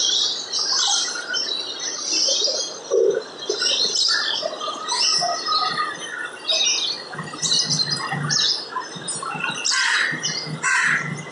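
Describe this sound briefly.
Small birds chirping over and over in quick short notes, with a few short low sounds underneath.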